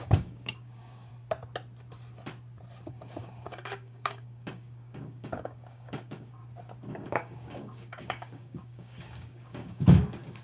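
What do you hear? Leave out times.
Small plastic clicks and knocks as the top cover and parts of a Stihl MS180C chainsaw are fitted back on by hand.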